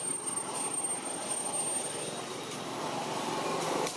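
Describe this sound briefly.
Steady outdoor background noise without words.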